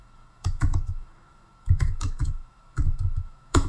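Typing on a computer keyboard: quick clusters of key clicks in about four bursts, roughly a second apart, with a faint steady high whine underneath.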